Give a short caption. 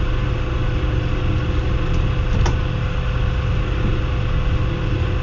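Steady low hum of room tone.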